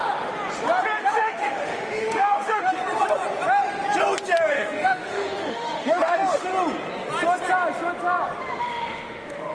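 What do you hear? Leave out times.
Many overlapping, indistinct voices of a crowd of coaches and spectators in an arena, shouting and talking continuously.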